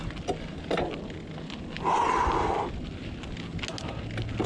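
Mountain bike on a rough forest track: scattered small clicks and crackles from the tyres and bike over stones, with one louder breathy rush, the rider's exhale, about two seconds in.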